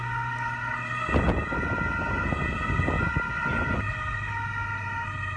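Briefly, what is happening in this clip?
Police car siren sounding steadily over vehicle engine noise.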